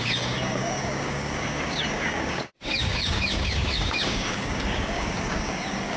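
Birds calling outdoors: a run of short, quickly falling high notes, about five a second, at the start and again a little before the middle, over a faint steady outdoor hiss. The sound cuts out for a moment about two and a half seconds in.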